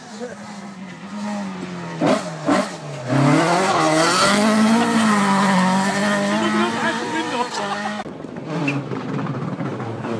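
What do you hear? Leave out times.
Rally car engines at full throttle passing close by, revving up and dropping in pitch with each gear change, loud.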